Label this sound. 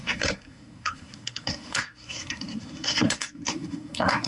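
phone case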